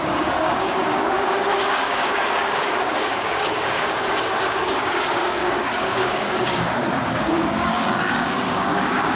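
A field of short-track stock cars running laps together, their engines blending into one steady sound with a pitch that slowly rises and falls.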